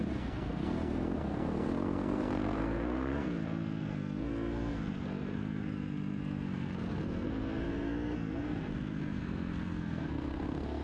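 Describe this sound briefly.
Dirt bike engine running hard in an off-road race, revs rising and falling repeatedly as the rider works the throttle and gears.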